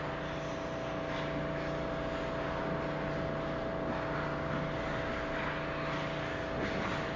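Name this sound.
ice rink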